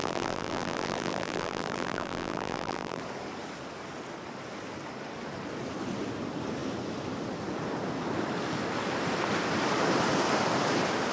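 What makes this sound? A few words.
ocean waves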